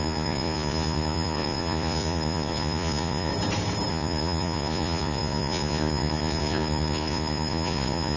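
A steady, even hum holds through, with a few faint scrapes of a knife peeling the skin off a squash on a plastic cutting board.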